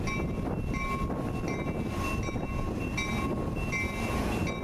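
Metra commuter train's bilevel passenger cars rolling past close by with a steady heavy rumble. A bell rings at an even pace, about three strokes every two seconds.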